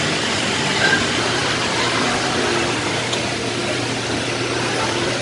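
Steady indoor background hum and hiss, like a mall's ventilation, with a brief child's voice just after the start.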